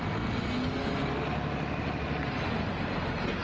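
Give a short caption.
Double-decker bus driving through a turn: steady engine rumble under a wash of road noise.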